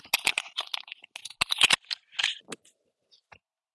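Rapid clicking and clattering of a laptop keyboard being typed on, which stops a little under three seconds in, followed by a couple of faint clicks.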